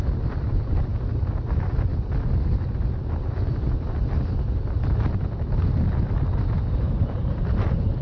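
Wind buffeting the microphone in a steady low rumble, over the running noise of an RhB ABe 8/12 "Allegra" electric train.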